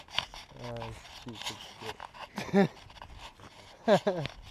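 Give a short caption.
Men laughing and making short, breathy, wordless vocal sounds, some sliding in pitch, over a hiss.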